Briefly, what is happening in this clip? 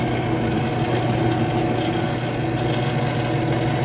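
Drill press running steadily, its twist bit boring through a steel grade 2 bolt clamped in a vise. The motor gives a steady hum with a constant tone.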